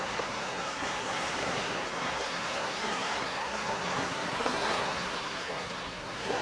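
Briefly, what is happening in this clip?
Small waves breaking and washing up over the sand at the water's edge.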